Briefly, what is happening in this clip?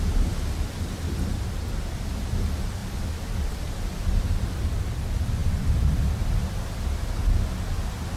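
Thunderstorm: steady rain hiss with rolling thunder that rumbles up in several long waves.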